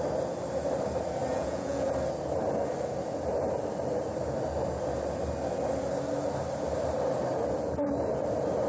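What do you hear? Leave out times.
A vehicle's engine and road noise, steady throughout, with the engine's pitch rising and falling several times as it speeds up and slows.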